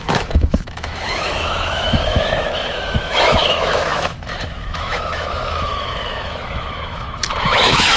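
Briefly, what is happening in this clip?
A 1/16-scale brushless RC truck driving on rough asphalt.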